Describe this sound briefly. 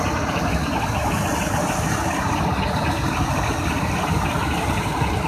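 Muddy floodwater of a swollen river pouring over the edge of a concrete causeway: a steady, even rushing of water.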